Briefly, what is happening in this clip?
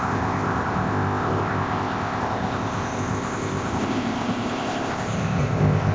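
Road traffic noise from passing cars and trucks.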